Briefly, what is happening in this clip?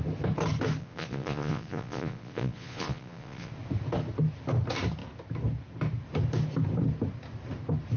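Plastic casing of a washing machine being pushed and pressed by hand until a part snaps into place: irregular knocks, clicks and scraping of plastic.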